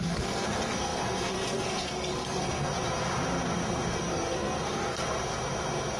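A steady, even hiss with a low hum underneath, and no distinct events.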